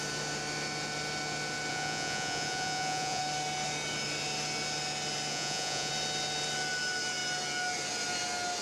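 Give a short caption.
Stainless-steel hammer-type grinding mill (pulverizer) running at full speed, a loud steady whine made of several tones over a low hum.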